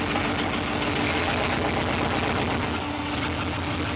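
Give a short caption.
A lifted Chevy truck's V8 engine idling.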